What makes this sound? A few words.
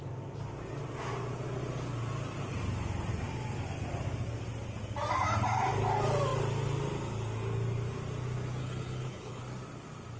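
bulbul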